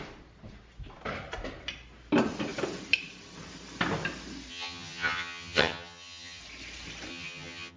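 Dishes and cutlery clinking and knocking, with water running from a tap that stops suddenly near the end.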